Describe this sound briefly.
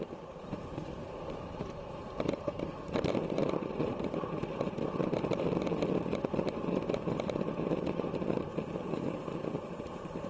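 Wind rush and tyre noise from a road bike riding at race speed in a pack, picked up by the bike's action-camera microphone, with scattered light clicks and knocks.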